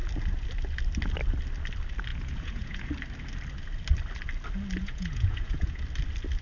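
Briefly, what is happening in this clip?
Muffled underwater sound of water moving against an action camera swimming with a snorkeler: a steady low rumble with faint scattered clicks, and a few thumps.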